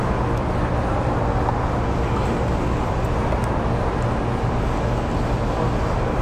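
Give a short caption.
Honda Beat scooter's carbureted single-cylinder engine running steadily while riding, with a constant low hum under heavy wind rush on the microphone.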